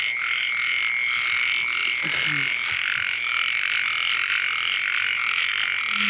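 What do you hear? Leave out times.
Chorus of small frogs calling: a steady high trill with dense, rapid pulsing calls over it, and a few brief lower-pitched sounds.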